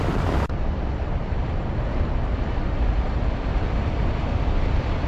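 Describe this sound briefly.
Heavy rain pouring in a dense, steady hiss, with a low rumble of wind on the microphone.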